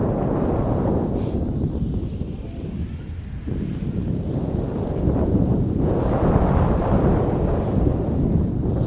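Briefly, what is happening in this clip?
Airflow buffeting the camera's microphone in tandem paraglider flight.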